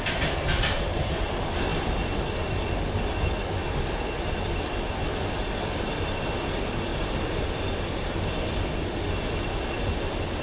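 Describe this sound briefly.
Passenger train running, heard from inside the carriage: a steady rumble of wheels and running gear.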